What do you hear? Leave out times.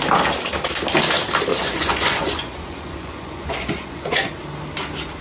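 Diced potatoes being tipped from a plastic bowl into a pot of boiling soup stock.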